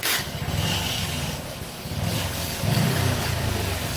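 A spring-loaded lancing device clicks twice, about half a second apart, as a fingertip is pricked for a blood-glucose test. A motor vehicle's engine then runs in the background, swelling twice and fading near the end.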